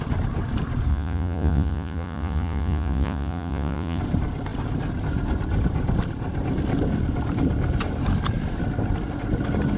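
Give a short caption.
Steady low rumble of a boat out on the water, with a faint whine and a few light clicks.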